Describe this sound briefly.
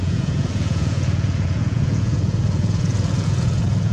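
An engine running steadily, a continuous low hum.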